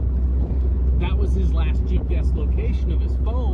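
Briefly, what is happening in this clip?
Jeep engine running with a steady low drone heard inside the cab.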